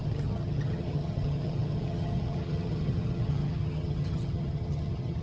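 Scania N230UD OmniCity double-decker bus's diesel engine and drivetrain heard from inside the passenger saloon while the bus drives: a steady low drone with an even engine note and road rumble, and no gear change.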